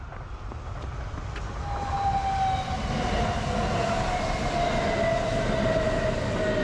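An electric train passing. Its rumble swells up about one and a half seconds in and eases off near the end, and a motor whine slides slowly down in pitch as it goes by.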